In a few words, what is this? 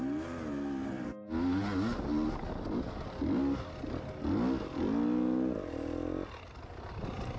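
motorcycle engine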